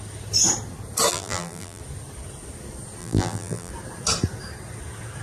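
Thin spring-roll wrapper rustling twice as it is peeled off the stack about half a second in, then a metal spoon clicking a few times, in two pairs, as vegetable filling is scooped and laid on the wrapper.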